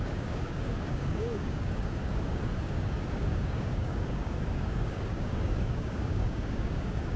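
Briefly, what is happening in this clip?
Wind buffeting the microphone: a loud, steady rushing noise with a flickering low rumble.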